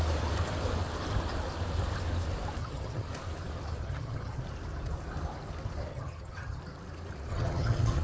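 Water rushing and splashing along the side of a moving boat, with the low steady hum of the boat's motor, strong at first, fading almost away, then coming back strongly about seven and a half seconds in.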